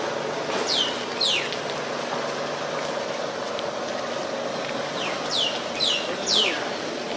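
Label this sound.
bird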